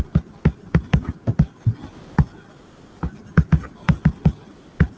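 Stylus tapping and clicking on a tablet screen during handwriting: irregular sharp taps in short clusters, a few a second, with short pauses between.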